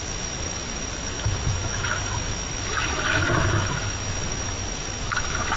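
Kayak being paddled: the blades dip and splash about every two seconds, with low knocks, and a sharp click near the end.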